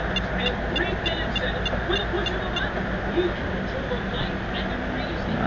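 Handheld EMF/RF meter giving short high ticks, several a second, that thin out in the second half, over a steady low hum.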